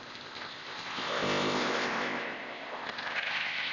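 Small Black Sea waves breaking and washing up over a pebble beach. The swash surges loudest about a second in, draws back, and rises again near the end.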